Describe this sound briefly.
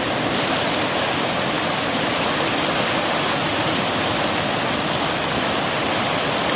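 Shallow, fast river rushing through rapids over rocks and boulders: a steady hiss of white water.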